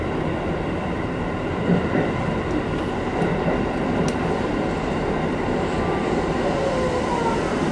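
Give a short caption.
Electric commuter train heard from inside the front of the car as it slows into a station.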